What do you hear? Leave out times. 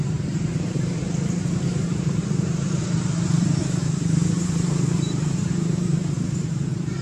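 Steady outdoor background noise with a low, even hum of distant motor traffic.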